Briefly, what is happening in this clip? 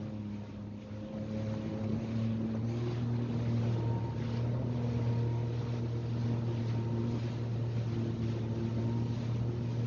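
Jet ski engine running steadily at speed.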